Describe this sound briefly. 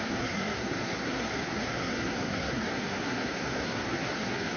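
Steady, unbroken rush of water falling over a waterfall.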